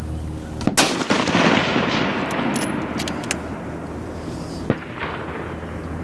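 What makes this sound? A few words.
rifle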